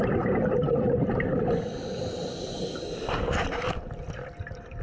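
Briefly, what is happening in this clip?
Underwater sound of a scuba diver breathing through a regulator.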